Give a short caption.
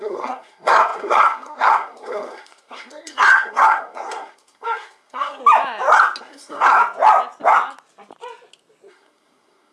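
A small dog begging for food, first making soft wavering whines.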